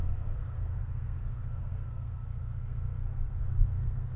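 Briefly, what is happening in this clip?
SM42 diesel locomotive working under power as it pulls a passenger train away.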